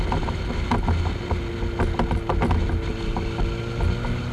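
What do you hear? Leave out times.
Motorcycle engine running under way on a race track, with wind rushing over the helmet-mounted microphone.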